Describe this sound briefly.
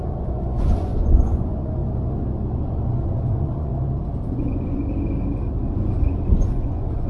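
Ride inside a moving city transit bus: steady low engine and road rumble, broken by several short loud rattles or jolts.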